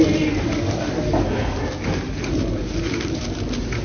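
A plastic 7x7 speed cube being turned quickly, a steady patter of light clicks, while a pigeon coos, loudest near the start.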